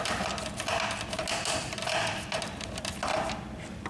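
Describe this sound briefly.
Hands working a dismantled inkjet printer's plastic and metal parts.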